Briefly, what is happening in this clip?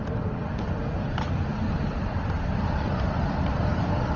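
A car drives past.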